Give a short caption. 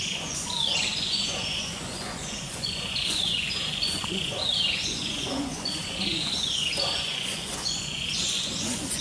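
Birds chirping in the trees: many short, high, falling chirps one after another, faint and unbroken.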